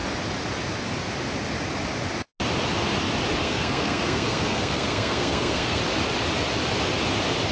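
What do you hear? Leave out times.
Steady rush of water from a rocky mountain river and waterfall.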